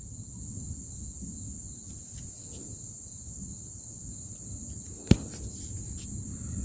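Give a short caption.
Crickets trilling steadily and high-pitched over a low rumble of distant thunder.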